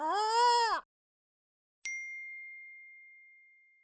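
Audio logo sting: the last, long note of a rooster crow arches up and down in pitch and stops about a second in. About two seconds in, a single bright bell-like ding strikes and rings out, slowly fading.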